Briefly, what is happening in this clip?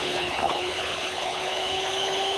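Electric hand mixer running with its beaters down in a pot of mashed potatoes, whipping them: a steady motor whine that creeps slightly higher in pitch.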